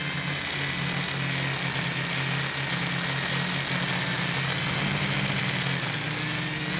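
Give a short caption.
Quadcopter's electric motors and propellers whining steadily, heard up close through the onboard camera. The pitch drifts up and down as the throttle changes during low, turning flight. The propellers are not yet balanced.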